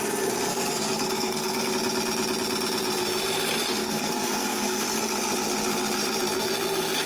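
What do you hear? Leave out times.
Gouge cutting into a hawthorn burl blank cast in epoxy resin as it spins on a wood lathe: a continuous loud cutting noise over the lathe's steady hum.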